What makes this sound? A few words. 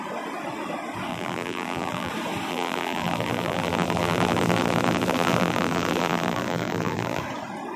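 ocean waves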